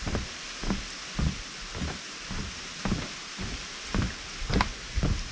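Footsteps on a wooden boardwalk: a steady walking pace of about two dull knocks a second on the planks.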